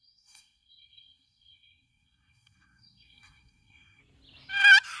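Hand-operated turkey call sounding a quick series of yelps, about three a second, starting about four seconds in. Before it only a few faint bird chirps are heard.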